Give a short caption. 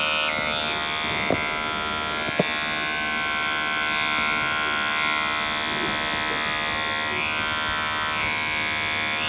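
Electric hair clippers with a number 3 guard buzzing steadily as they trim the neck hair.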